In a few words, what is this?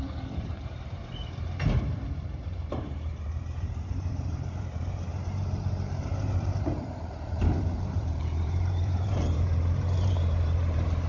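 diesel engine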